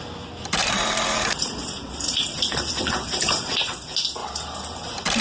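Spring-coil drain snake working in a clogged floor drain: wet sloshing and scraping with scattered metallic clicks and rattles, and two short louder rushes of noise, one about half a second in and one near the end.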